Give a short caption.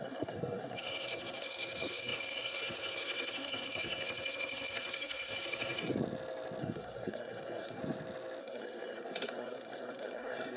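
Wood lathe running with a steady hum while a gouge cuts the face of a spinning black walnut bowl.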